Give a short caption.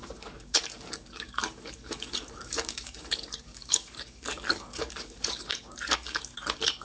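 Close-miked chewing of glazed grilled octopus: a stream of wet smacks and small sticky clicks.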